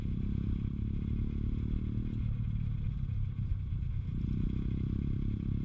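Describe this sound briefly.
A Bosuer 250cc dirt bike's single-cylinder four-stroke engine running under load while riding, its pitch rising and falling with the throttle.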